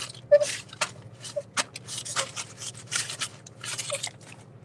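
Brown paper towel rustling and crinkling in irregular bursts as hands are rubbed dry with it, dying away about a second before the end.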